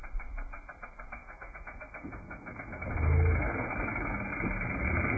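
Mountain bike coasting over a dirt jump and trail: a rapid ticking through the first half, then a low rumble of knobby tyres on dirt that swells about three seconds in as the bike passes close.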